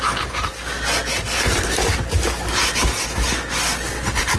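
Cloth rag rubbing over a painted wooden shelf, wiping back antique wax in faint, irregular strokes.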